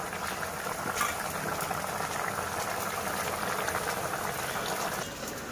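Katla fish curry with potatoes at a rolling boil in an open pan: a steady bubbling.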